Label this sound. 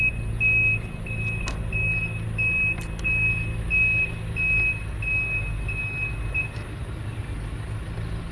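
reversing alarm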